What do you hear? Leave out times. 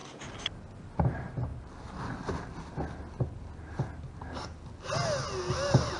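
Scattered clicks and knocks of parts and tools being handled.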